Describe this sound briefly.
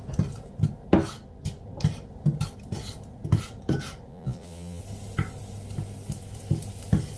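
Wooden spatula knocking and scraping in a non-stick frying pan while stirring garlic cloves in hot rapeseed oil, with repeated short knocks over a faint sizzle of the frying garlic.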